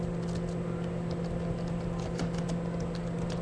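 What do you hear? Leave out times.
Typing on a computer keyboard: irregular key clicks over a steady low electrical hum.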